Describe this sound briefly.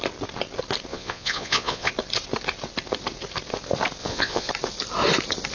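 Close-miked mouth sounds of a person biting and chewing a sauced chicken drumstick: a dense run of small wet clicks and smacks.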